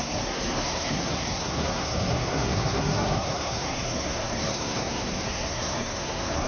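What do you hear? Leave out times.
Steady rushing noise of floodwater flowing across a street, even and unbroken.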